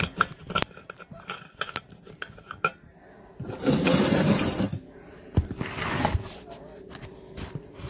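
Kitchen clatter: a string of light clinks and knocks of dishes and utensils on the counter, then two longer rubbing, scraping noises about halfway through, the first the loudest, as the phone doing the filming is moved and propped up.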